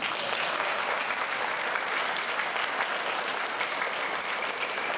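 Audience applauding, the clapping breaking out all at once and holding steady.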